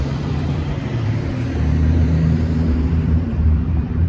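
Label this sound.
engine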